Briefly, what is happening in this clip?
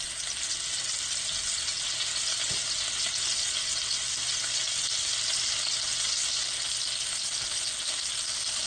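Flour-dusted meatballs frying in oil in a stainless steel pan, a steady sizzling hiss that grows slightly louder.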